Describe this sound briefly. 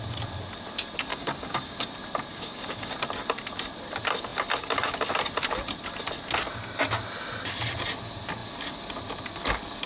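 Small irregular metal clicks and taps of fingers and a screwdriver handling screws and the metal motor bracket inside a cassette deck's chassis, in bunches with pauses between.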